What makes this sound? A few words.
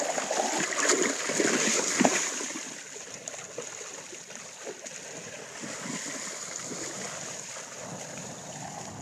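water splashing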